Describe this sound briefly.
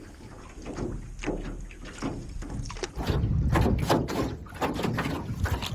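Canoe paddle strokes through lake water, with splashing and water lapping along the hull.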